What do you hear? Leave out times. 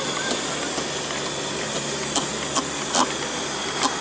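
Coal-fired Roundhouse live-steam model locomotive hissing steam steadily.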